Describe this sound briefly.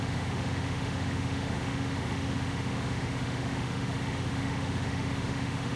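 A steady low machine hum with an even hiss, unchanging, like a fan or ventilation unit running.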